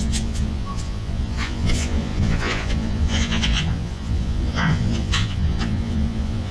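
Light plastic clicks and handling sounds as the Samsung Galaxy J4's removable plastic back cover is pressed and snapped into place over the battery. The clicks are scattered and irregular, over a faint steady low hum.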